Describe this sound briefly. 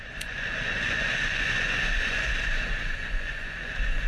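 Steady wind noise on the microphone and rolling tyre noise from a downhill mountain bike descending a dirt forest trail, with low thuds as it goes over bumps.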